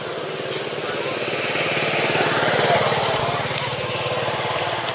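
A small engine running with a rapid low pulse. It grows louder to a peak about halfway through, then eases off.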